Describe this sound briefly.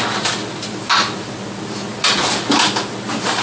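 Plastic flap of a small dog door knocking and rattling as a dog pushes through it: a few sharp knocks.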